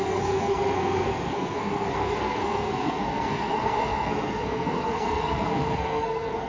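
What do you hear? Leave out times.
JR East 251 series electric express train pulling out and accelerating past.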